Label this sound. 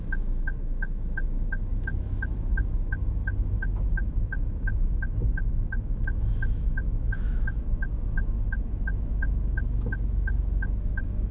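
turn signal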